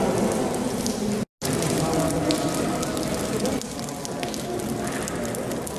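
Indistinct murmur of people's voices under a crackling hiss, broken by a brief gap of silence about a second in.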